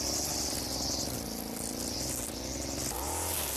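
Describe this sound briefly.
Small 25 cc two-stroke engine of a NAC TP248-10SP petrol string trimmer running while the line cuts grass, its revs rising and falling.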